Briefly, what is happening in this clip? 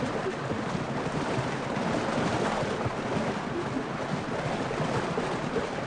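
Water rushing and churning steadily, like a strong river current or flood.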